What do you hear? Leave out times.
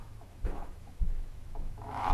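A pencil tracing around a thin wooden spatula template on a wooden board: short, irregular scratching and rubbing strokes of graphite and wood on wood.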